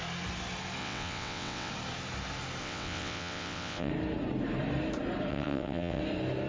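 Off-road rally car's engine running under load as it drives through deep muddy water. About four seconds in, the sound changes to inside the cab, where the engine revs rise and fall repeatedly.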